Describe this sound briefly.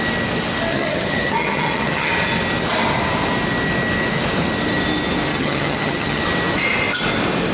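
Steady industrial din of a working iron foundry floor.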